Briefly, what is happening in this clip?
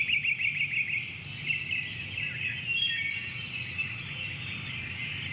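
Birdsong: several birds chirping and whistling.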